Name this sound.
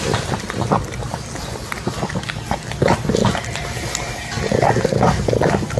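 pug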